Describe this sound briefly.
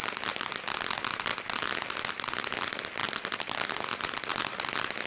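Weco Color Engine firework fountain burning: it starts with a steady hiss of sparks.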